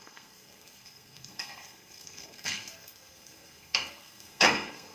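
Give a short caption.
Cumin seeds sizzling faintly in hot peanut oil.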